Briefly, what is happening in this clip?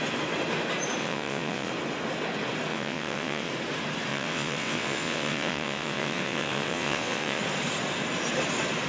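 Cars of a mixed freight train (boxcars, covered hoppers, tank cars and centerbeam flatcars) rolling steadily past on their steel wheels.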